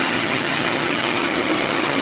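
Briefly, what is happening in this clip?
Boeing 777-300ER's twin jet engines running steadily at low taxi power, a continuous roar with a low steady hum.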